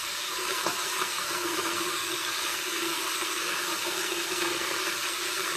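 Glass electric kettle heating water with ice floating in it: a steady faint hiss as it heats, not yet at a rolling boil. A single sharp click about a second in.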